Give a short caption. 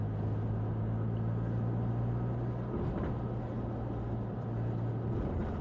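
Car engine and road noise inside the moving car's cabin: a steady low drone.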